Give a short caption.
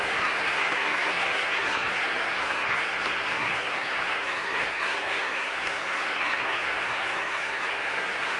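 An audience applauding steadily, an even clapping that keeps on without a break.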